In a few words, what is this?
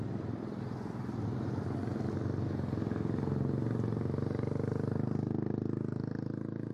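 engine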